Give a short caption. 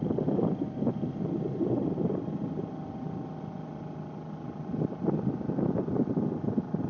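A crane barge's engine running steadily, with two spells of louder, rough rattling noise.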